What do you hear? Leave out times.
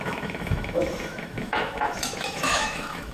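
Metal ladle clinking and scraping against an enamelled cast-iron Dutch oven as thick, freshly baked chicken curry is stirred, with scattered sharp knocks, some ringing briefly.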